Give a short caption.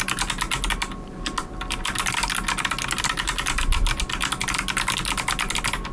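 Fast typing on a compact Bluetooth mechanical keyboard with clicky Kailh Box White switches, giving a crisp, clicky keystroke sound.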